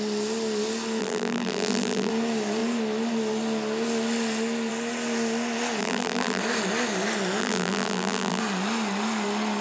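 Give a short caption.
Diesel engine of a Dodge Ram Pro Stock 4WD pulling truck, held at full throttle as it drags the sled. Its pitch holds steady.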